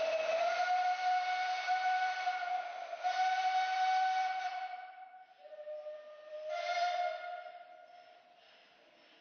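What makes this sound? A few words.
steam whistle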